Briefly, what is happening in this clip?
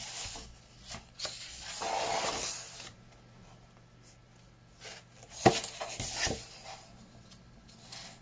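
Paper pages of a paperback workbook being turned and smoothed flat by hand: quiet rustling and sliding in several separate bouts, with a few sharp ticks.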